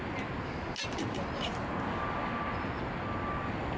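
Outdoor ambience with a steady hum like distant traffic. A sharp click comes about a second in, followed by a few lighter ticks.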